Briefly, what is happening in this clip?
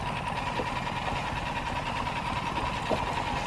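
Boat motor running steadily: a low rumble with a thin, steady higher hum above it.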